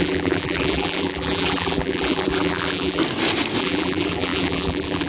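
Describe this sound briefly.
Handling noise from a camera microphone rubbing against denim clothing.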